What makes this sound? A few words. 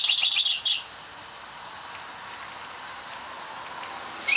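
toy bird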